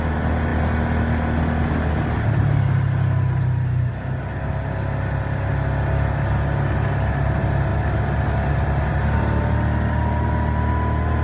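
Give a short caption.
Engine of a side-by-side off-road vehicle running steadily while under way.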